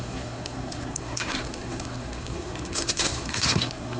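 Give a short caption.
Plastic parts bags and bubble wrap crinkling and rustling as they are handled, in scattered bursts with sharp clicks.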